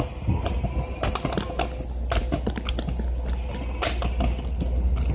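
Scooter wheels rolling on a concrete sidewalk: a steady low rumble with irregular clicks and knocks as the wheels cross cracks and slab joints.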